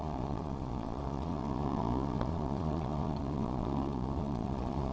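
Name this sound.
distant engine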